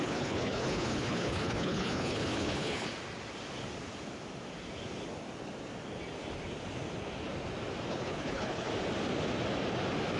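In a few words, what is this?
ocean surf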